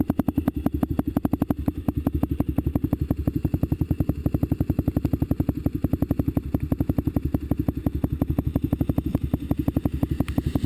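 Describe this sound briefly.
Sport quad's engine idling with a fast, even pulse.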